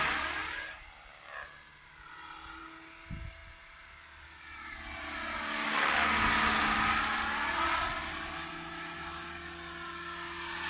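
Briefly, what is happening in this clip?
Thunder Tiger AH-1 Cobra radio-controlled scale helicopter flying, its rotors and drive making a steady high whine. The pitch sweeps up and down several times as it passes back and forth.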